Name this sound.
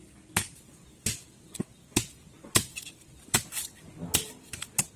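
chopping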